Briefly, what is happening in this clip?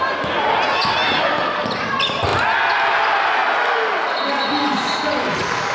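Basketball game in a gym: the ball bouncing on the hardwood court among shouting players and crowd voices, all echoing in the hall.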